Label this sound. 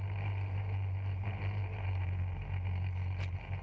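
engine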